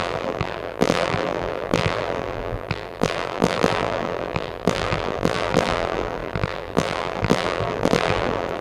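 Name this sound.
fireworks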